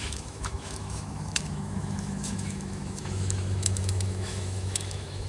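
Low, steady engine-like hum that swells about three seconds in, with scattered sharp crackles and pops from a wood fire.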